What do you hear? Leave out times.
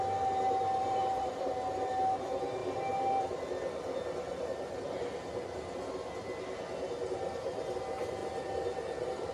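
LGB G-scale model trains running on the garden layout: an even running sound of motors and wheels on the rails.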